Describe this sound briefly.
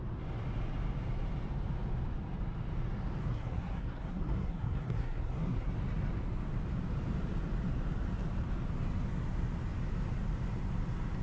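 Steady road, tyre and engine noise heard inside the cabin of a 2024 Toyota Corolla cruising at highway speed, a constant low rumble.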